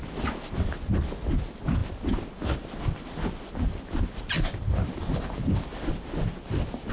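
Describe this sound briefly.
A horse's hooves on a packed snowy road at a walk.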